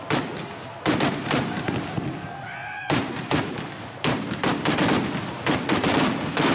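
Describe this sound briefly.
Firecrackers bursting in a rapid, irregular string of loud bangs, some landing close together, over a constant background din.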